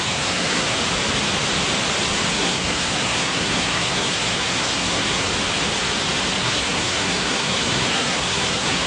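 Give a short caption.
Waterfall on Walden Beck heard from close beside it: a loud, steady rush of falling water.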